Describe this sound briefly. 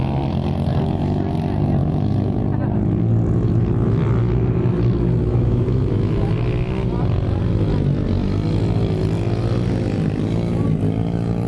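Pit bike engines revving as the bikes race on a dirt track. Their pitch climbs and drops again and again as the riders work the throttle.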